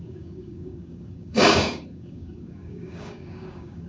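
A woman sneezing once, loudly and suddenly, about one and a half seconds in, followed a second or so later by a much fainter breathy sound.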